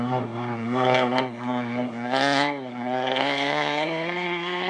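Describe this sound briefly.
Folkrace cars' engines revving hard on a snow track, the pitch climbing through the gears and dropping as the drivers lift off for corners.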